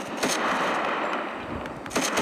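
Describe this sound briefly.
Gunfire exchange.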